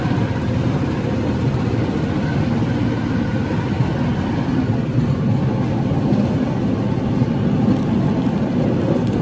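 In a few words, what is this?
vehicle engine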